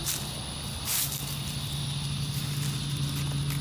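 Outdoor background of insects trilling in a steady high drone over a steady low hum, with two brief rustles, the louder about a second in.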